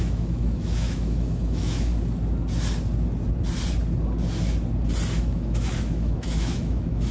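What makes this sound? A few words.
broom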